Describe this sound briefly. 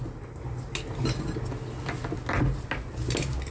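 Metal tools and small parts being handled on a workbench.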